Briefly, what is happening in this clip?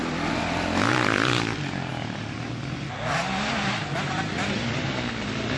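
Motocross dirt bikes racing past on a dirt track, their engines revving up and dropping back over and over as riders accelerate out of turns and shift, several bikes overlapping.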